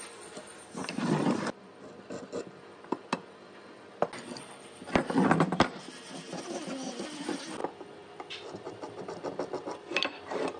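Wooden rails and hand tools handled on a workbench: scattered knocks, clicks and scrapes, with louder thuds about one and five seconds in.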